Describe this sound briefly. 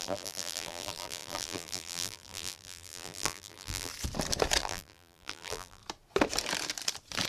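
Tissue paper and plastic bags of cables crinkling and rustling in irregular bursts as a boxed multimeter is unpacked.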